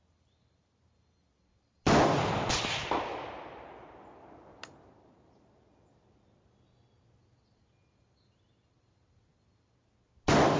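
AR-15-style rifle shots, two firing sequences about eight seconds apart. Each is a sharp crack followed under a second later by a second strong crack, then a long rolling decay.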